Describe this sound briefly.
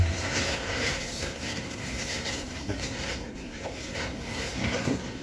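Clear plastic sheeting crinkling and rustling as it is handled and pulled at the ceiling, with a few sharp clicks.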